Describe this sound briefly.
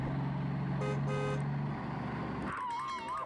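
Dubbed vehicle engine sound running steadily.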